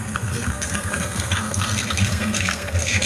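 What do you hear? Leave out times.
Toy train running on plastic track: a steady motor whir with the wheels clicking and rattling over the track joints. It grows louder and fades several times as the train comes round the loop.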